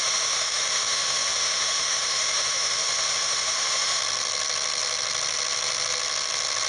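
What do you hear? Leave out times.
Home-movie film projector running steadily, its motor and film mechanism making a constant mechanical whirr and rattle.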